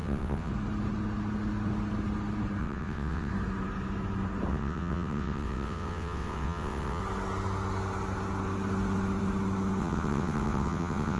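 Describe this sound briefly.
Ford Explorer Sport Trac's 4.0 L V6 through a Magnaflow exhaust, heard from the next lane at highway speed.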